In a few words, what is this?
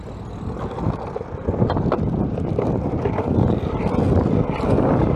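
longboard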